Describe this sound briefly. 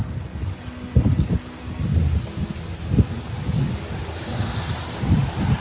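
Wind buffeting the camera microphone in irregular low gusts.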